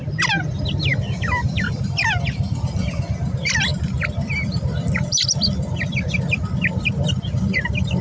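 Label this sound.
francolin chick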